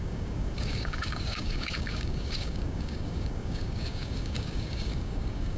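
European hedgehogs scuffling at a feeding dish. A burst of sharp clicks and scrabbling rustles comes about a second in, then fainter rustling.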